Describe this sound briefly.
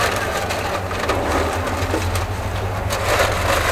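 Street noise: a steady low engine hum with scattered clatter and hiss over it.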